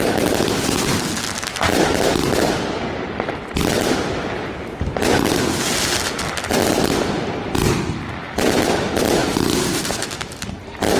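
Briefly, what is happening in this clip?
Vuurwerkmania Tournament Box firework battery firing, a rapid run of launch thumps and bursts with crackling stars, shot after shot with only brief gaps.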